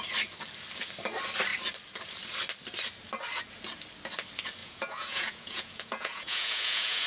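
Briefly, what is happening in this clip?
Hot oil with green chillies frying in a metal kadai, with a spatula stirring and scraping.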